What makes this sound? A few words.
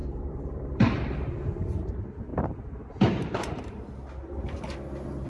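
shotgun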